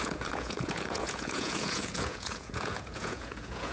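Irregular crinkling and crackling of a plastic stuffing-mix pouch being handled and opened.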